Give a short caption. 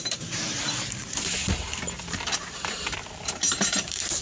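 Scattered clicks, knocks and rustling from handling the interior engine cover of a Hyundai Coaster minibus as it is moved and lifted.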